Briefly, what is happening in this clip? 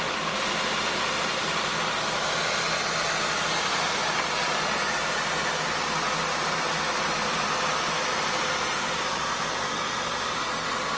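Hermle UWF800 milling machine running steadily, its motor and gearing giving a continuous mechanical hum.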